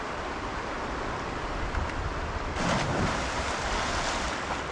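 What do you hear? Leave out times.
River water splashing and lapping as a person swims through shallow water, with wind buffeting the microphone.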